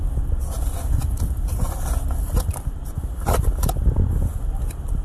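Small hand digging tool scraping and picking at packed dirt around a buried china plate, with a few short sharp scrapes standing out, over a steady low rumble.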